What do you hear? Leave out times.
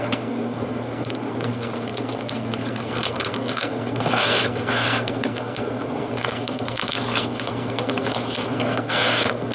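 Clear plastic binder sleeves crinkling and rustling as photocards are slid into and out of their pockets and the pages are handled. The sound comes in irregular scratchy bursts.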